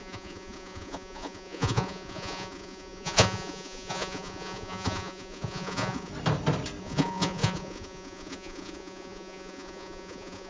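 Ceramic baking dish set down and shifted on the metal tray of an open oven: a run of clunks and scrapes, the loudest a sharp knock about three seconds in, over the steady hum of the oven's fan. The sound cuts off suddenly just before the end.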